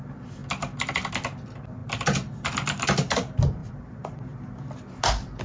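Typing on a computer keyboard: two short runs of rapid key clicks, then one louder single click near the end.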